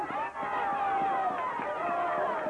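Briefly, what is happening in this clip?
Football crowd cheering, shouting and talking, many voices overlapping with no single voice standing out.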